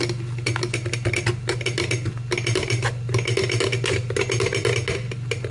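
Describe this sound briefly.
A metal spoon scraping and clicking against a stainless steel mesh tea strainer, pushing blended bitter gourd pulp through into a mug.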